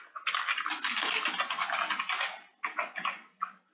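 Computer keyboard typing: a fast, dense run of keystrokes lasting about two seconds, then a few separate key presses.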